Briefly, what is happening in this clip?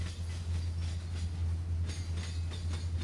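Freight train rolling past close by: railcar wheels clicking over the rail joints under a deep, steady rumble, with a thin high wheel squeal.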